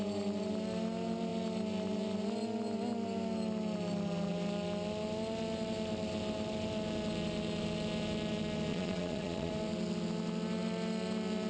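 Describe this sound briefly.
DJI F450 quadcopter's four electric motors and propellers, heard close up from the camera on the frame: a loud, steady buzzing whine of several slightly different pitches that waver together as the motors speed up and slow down.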